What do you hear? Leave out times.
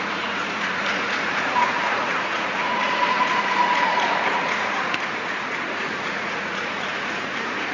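Background chatter of people in a large hall over a steady low hum.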